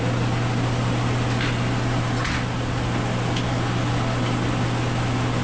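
Steady machine hum with rushing air, like a large shop fan running, with three light clicks in the first half.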